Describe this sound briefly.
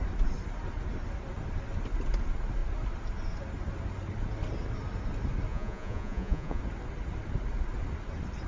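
Steady road and engine rumble of a car driving, heard from inside the cabin.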